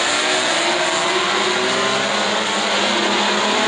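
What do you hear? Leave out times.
Several MotoGP racing motorcycles running at speed on the circuit, their engine notes overlapping and rising and falling in pitch as they pass.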